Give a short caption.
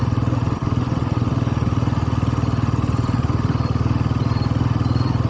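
Motorcycle engine running at a steady speed, its low drone holding an even pitch with no revving or gear changes.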